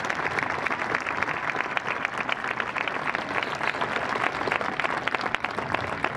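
Large crowd applauding, many hands clapping at once in a steady, dense patter.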